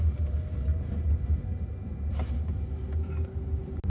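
Low, steady road rumble inside the cabin of a driverless Jaguar I-Pace electric car driving on city streets, with a faint steady hum rising above it in the second half.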